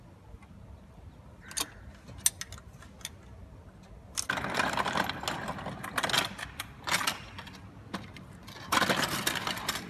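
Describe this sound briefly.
Hand tools clicking and clinking against metal fittings as the vacuum pump hose and coupling of a Cessna 172 engine are worked loose, over a steady low hum.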